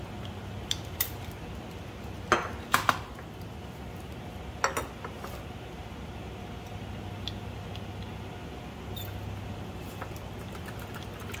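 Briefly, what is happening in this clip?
Hand pipetting with a micropipette: a few sharp plastic clicks and light clinks as tips are pushed on and samples are handled, spread out with long gaps, over a steady low hum.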